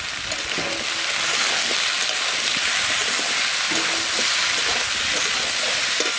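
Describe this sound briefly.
Mixed vegetables sizzling as they fry in ghee in a kadai, stirred with a metal spatula that scrapes and knocks against the pan.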